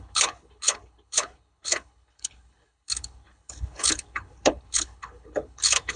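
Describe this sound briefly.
Socket ratchet clicking in short back-and-forth strokes as it tightens a new oil-pressure sending unit.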